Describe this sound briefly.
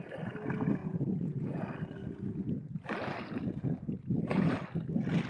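Water lapping and splashing in irregular surges over a steady low rumble.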